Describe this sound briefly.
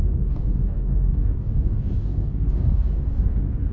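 Truck's engine and road rumble heard from inside the cab while driving, a steady low drone.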